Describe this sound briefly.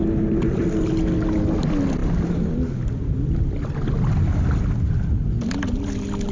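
A motorboat engine hums steadily.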